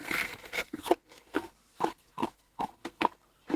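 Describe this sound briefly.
Hard crushed ice being bitten and chewed close to the microphone.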